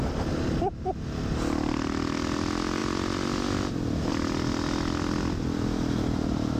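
Husqvarna 701 supermoto's single-cylinder engine running under throttle through an unbaffled Wings aftermarket exhaust, loud, its pitch shifting as the bike rides on, with brief dips about a second and a half and four seconds in.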